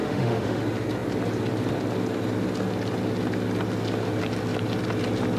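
Runners' footfalls slapping on the paved path, the ticks coming thicker in the last couple of seconds as the leading runners draw close, over a steady low hum.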